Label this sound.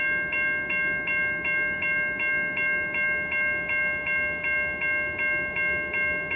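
crossing bell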